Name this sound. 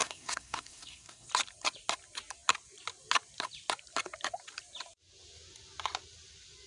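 spoon and bowl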